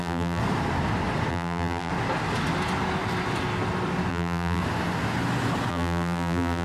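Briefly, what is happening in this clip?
Steady engine drone and road noise inside a moving car's cabin.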